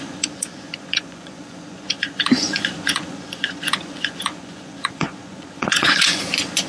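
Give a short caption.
Plastic Lego Technic pieces clicking and clattering as a brick-built toy gun is handled and parts are pressed and fiddled into place.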